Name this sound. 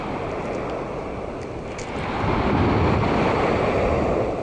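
surf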